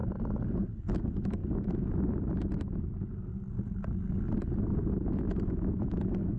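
Mountain bike riding fast down a dirt and gravel trail, heard from a camera mounted on the bike: a steady rumble of the rear tyre on the ground, with wind on the microphone and sharp clicks and rattles from the bike and loose stones.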